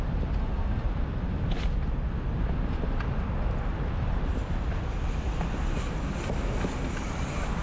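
Wind buffeting the microphone of a moving bicycle, a steady low rumble with street traffic underneath. A faint higher hiss joins about halfway through.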